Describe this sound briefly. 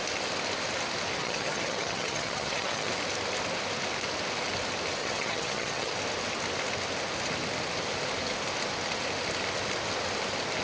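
Steady rain falling on trees and a lawn: an even hiss with no breaks.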